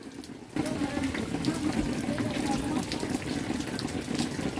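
Water running and splashing steadily, with many small drips and splashes, starting abruptly about a second in.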